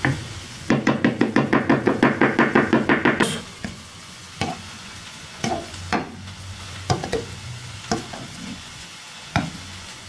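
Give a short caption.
Kitchen knife chopping garlic cloves on a plastic cutting board: a few single cuts.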